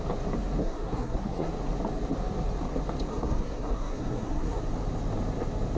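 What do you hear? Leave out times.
2016 Jeep Wrangler Unlimited Rubicon crawling slowly down a loose rocky trail: its 3.6-litre V6 runs low under a steady rumble, with the tires crunching over rock and frequent small knocks and rattles.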